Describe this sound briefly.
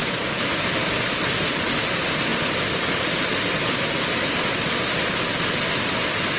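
A small waterfall pouring steadily over a low stone ledge into a shallow stream.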